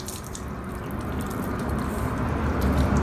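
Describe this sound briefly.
Water from a shampoo-basin sprayer running over hair and splashing into a salon sink during a hair rinse.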